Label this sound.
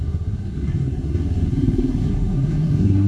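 rooster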